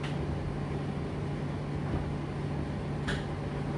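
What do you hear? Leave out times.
Indesit IDC8T3 condenser tumble dryer running mid-cycle: a steady machine hum with occasional light clicks.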